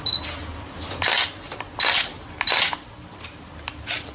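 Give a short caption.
Haircutting scissors snipping through wet hair.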